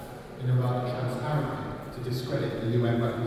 TAIPEI FINE ARTS MUSEUM - soundwalk
walking in the MUSEUM, Sony PCM D50 + Soundman OKM II, Best with Headphone( SoundMap20120929- 21)
信義區, 台北市 (Taipei City), 中華民國, 29 September 2012, 14:52